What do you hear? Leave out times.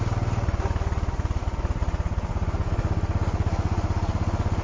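Royal Enfield Bullet 500 EFI's single-cylinder engine running steadily under way, its note changing a few times.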